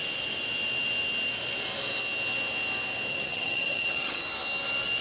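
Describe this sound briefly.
Table saw motor starting up with a rising whine.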